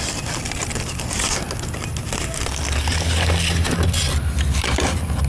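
Non-stick aluminium foil crinkling and rustling as it is peeled open by hand from a hot baked potato.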